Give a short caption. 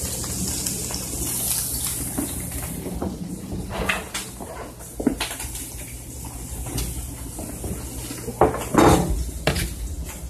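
Kitchen clatter: pots, pans and utensils clinking and knocking.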